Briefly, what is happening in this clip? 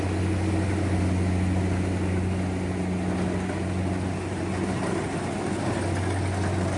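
Kubota crawler combine harvester running under load while cutting rice: its engine and threshing machinery give a loud, steady low drone whose hum swells and dips a few times.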